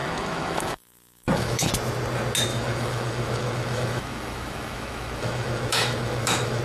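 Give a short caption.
Small-room noise with a low steady hum and a few scattered sharp knocks and clicks.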